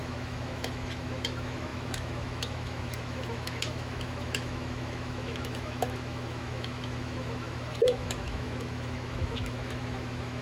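A spoon ticking and scraping against the inside of a glass jar as a potassium nitrate and sulfuric acid mixture is stirred: irregular light clinks, with one louder knock a little past the middle.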